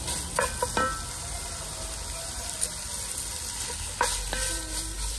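Cubed fat sizzling in a pan as it starts to render, stirred with a wooden spoon. The spoon knocks against the pan a few times about half a second in, and once more about four seconds in.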